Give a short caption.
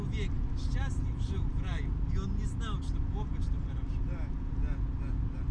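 Steady engine and road rumble inside the cabin of a moving passenger van, with a constant low hum beneath a man's talking.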